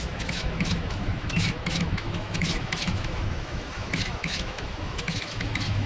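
A small wooden stick tapping a stack of thin lead-acid battery plates, with irregular sharp clicks about two to three a second as the plates knock and rattle against each other.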